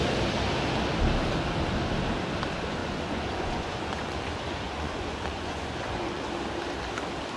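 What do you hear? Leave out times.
Shallow mountain trout river running steadily over stones.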